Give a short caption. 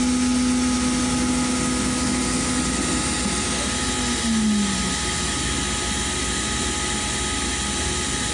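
5.5 hp Colombo router spindle on a MultiCam 3000-series CNC router.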